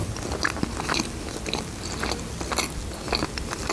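A person chewing a mouthful of sushi roll: a scatter of small, faint mouth clicks.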